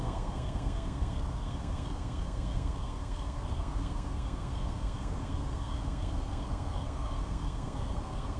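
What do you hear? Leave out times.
Locomotive air horn sounding three blasts.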